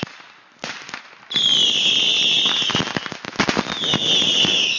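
Whistling fireworks going off one after another, each whistle high and falling in pitch — a long one about one and a half seconds in and another near the end — among sharp pops and cracks.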